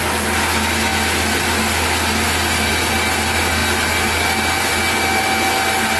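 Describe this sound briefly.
Breakdown band saw and log carriage running, a loud steady whirring machine noise.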